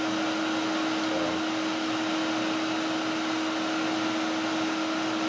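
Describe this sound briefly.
A few switch clicks.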